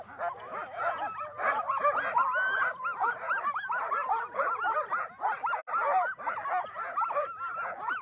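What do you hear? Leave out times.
A crowd of Alaskan husky sled dogs barking and yipping over one another in an excited chorus, with high whines mixed in. This is the clamour of dogs eager to run at a race start.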